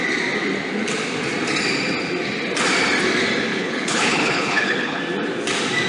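Ambience of a large badminton hall: a steady hubbub with short squeaks and about four sharp knocks, echoing in the hall.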